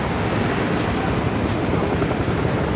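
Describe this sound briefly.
Steady low rumble of idling fire engines and a large fire outdoors.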